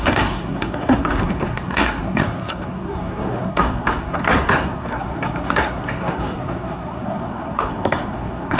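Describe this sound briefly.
Small hard objects being rummaged through and moved about by hand: a string of irregular clicks and knocks, about a dozen, unevenly spaced.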